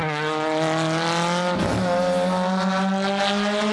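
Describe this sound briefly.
Supercharged Toyota 2ZZ-GE 1.8-litre four-cylinder engine of a Lotus 2-11 race car at full throttle, its pitch climbing and dropping back with quick upshifts.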